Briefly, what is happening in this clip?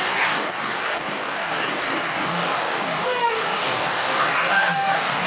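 Steady fairground night ambience: a continuous noisy rush over a low hum, with faint distant voices.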